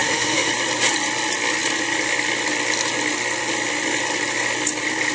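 Cuisinart Pro Classic food processor motor running steadily, its blade chopping a packed bowl of raw cauliflower, parsnip and almonds. The full bowl is slow to process, which the cook puts down to how much is in it.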